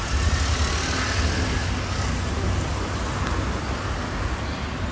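Steady low rumble of city street traffic, with an even background hiss of passing vehicles.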